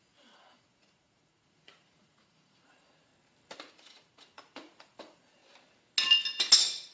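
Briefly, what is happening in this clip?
Metal clanks and clinks of steel foundry tools being handled, with crucible tongs working on a hot crucible at a small melting furnace, in scattered knocks.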